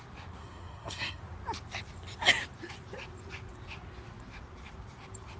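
Small dogs, a Pomeranian and a little white long-haired dog, playing together and giving a few short, high vocal sounds, the loudest about two and a half seconds in.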